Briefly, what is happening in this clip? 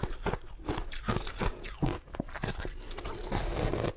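Shaved ice coated in matcha and milk powder being bitten and chewed close to a clip-on microphone: a dense, unbroken run of rapid, crisp crunches.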